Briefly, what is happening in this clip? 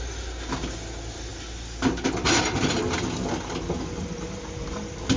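Tata Hitachi EX200LC hydraulic excavator's diesel engine running steadily under load, with rocks knocking and clattering as the bucket digs and dumps.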